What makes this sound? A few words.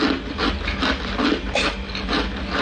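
ice chewing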